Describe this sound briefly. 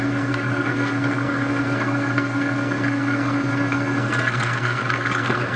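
Metal lathe running steadily with a rifle barrel spinning in it.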